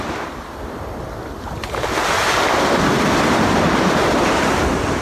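Ocean surf: a wave breaks and washes up the beach, swelling a little before halfway and easing off near the end, over a low wind rumble on the microphone.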